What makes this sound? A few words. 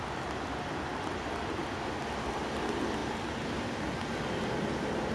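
jet airliner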